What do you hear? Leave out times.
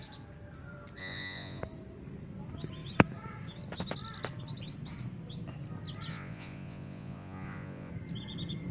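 A brood of young whistling duck ducklings peeping: many short, high chirps in quick runs.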